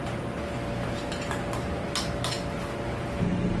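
A few faint, short clicks and taps of a metal spoon and a small stainless steel bowl as ground beef is packed into it for a burger patty, over a faint steady hum.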